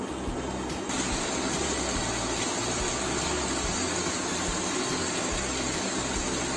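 Spiced tomato-onion masala simmering in a pan on a gas stove: a steady hiss that turns louder and brighter about half a second in.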